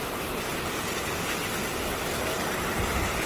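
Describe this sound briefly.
Steady rain falling on gravel and grass, an even hiss with no let-up.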